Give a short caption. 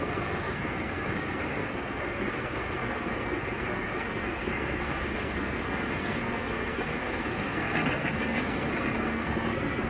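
Caterpillar 375 L hydraulic excavator's diesel engine running steadily under load as its bucket digs and scrapes into a rock face. Several louder rushes of rock grinding and tumbling down come through.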